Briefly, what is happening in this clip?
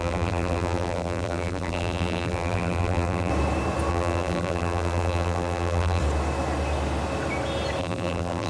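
Low, steady rumble of a distant EMD GP30 diesel locomotive approaching, with faint drawn-out tones that drift slightly in pitch.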